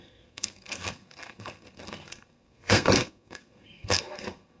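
Small plastic RC car parts and parts bags being handled and rummaged through: scattered light clicks and rustles, with a louder cluster of clicks about three seconds in.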